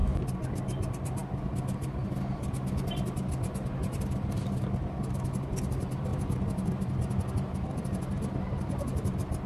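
Fabric scissors cutting through African print fabric on a table: a steady run of faint snips and crisp crunches of the blades closing.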